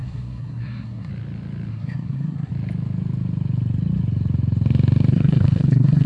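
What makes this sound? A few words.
vehicle engine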